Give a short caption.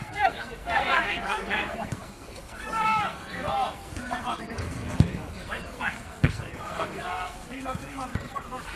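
Players shouting calls across a grass football pitch.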